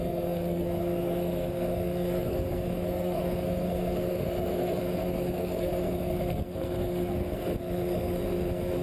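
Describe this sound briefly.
2009 Kawasaki ZX-6R's inline-four engine running at steady revs under heavy wind noise on the bike-mounted camera.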